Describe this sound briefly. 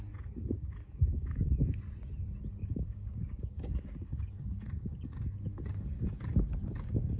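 Hoofbeats of a ridden horse cantering and jumping on grass, coming in a quick, uneven rhythm that swells and fades as it passes.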